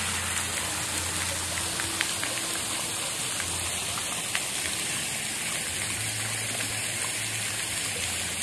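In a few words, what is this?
water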